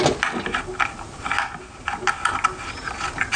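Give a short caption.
Irregular small metal clicks and scraping as the Allen bolts clamping a hoverboard's hub-motor wheel axle are worked loose by hand.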